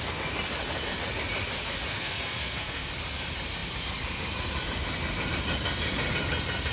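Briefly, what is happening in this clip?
Freight cars rolling past close by, a covered hopper and boxcars, with a steady rumble of steel wheels on rail and the clickety-clack of wheels crossing rail joints.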